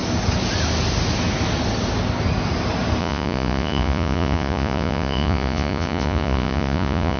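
Scania K230UB single-decker bus's rear-mounted diesel engine running steadily, heard from inside the passenger cabin as a constant low hum with no revving.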